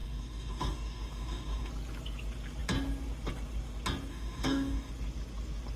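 Oil sizzling steadily as maandazi deep-fry in a stainless steel pot. A wire-mesh skimmer clinks sharply against the pot about five times as the pieces are turned, and the two loudest clinks ring briefly.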